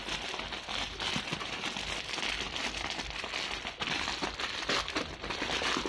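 Clear plastic packaging crinkling as it is handled and unwrapped: the plastic-wrapped bundle of diamond painting drill bags. It is a continuous run of crackles with scattered small clicks, a little louder near the end.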